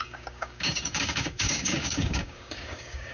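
Small hard parts clicking and rattling as a hand picks up a foam blocking piece from the workbench, in two short bursts about one second and one and a half seconds in.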